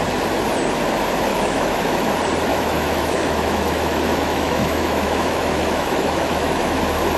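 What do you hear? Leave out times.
Steady rushing of a shallow river running over rocks, with a low rumble underneath that swells and fades.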